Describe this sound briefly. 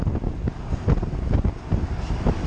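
Wind rushing over the microphone of a mountain bike ridden at speed in traffic, with road rumble.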